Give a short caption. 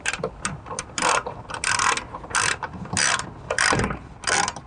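Hand ratchet with a 7/16 socket clicking as it lightly tightens the bolts of a boat seat suspension's slider plates.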